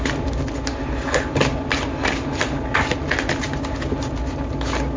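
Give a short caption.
Tarot deck being shuffled by hand: faint, irregular clicks and flicks of cards sliding against one another.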